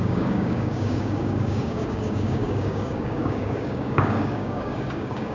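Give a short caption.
Brown colour pencil scratching back and forth on paper as a shape is shaded in, over a low steady hum.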